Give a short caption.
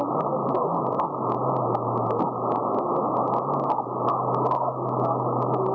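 Shortwave radio receiver audio tuned near 6180 kHz.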